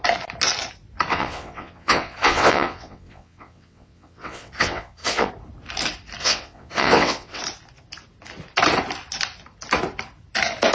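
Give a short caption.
Irregular plastic clacks, rattles and crunches as a dachshund noses a plastic treat-dispensing puzzle toy, spinning its cylinder and eating the treats it drops.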